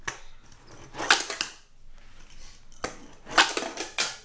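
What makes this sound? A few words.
toy truck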